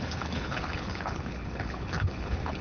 Sound effects > Vehicles
slow moving car wintertyres braking
Car with studded tyres moving at idle speed on a paved parking lot and slowing down on a crossing with its' brakes squealing. Recorded in an urban setting on a parking lot in near-zero temperature, using the default device microphone of a Samsung Galaxy S20+.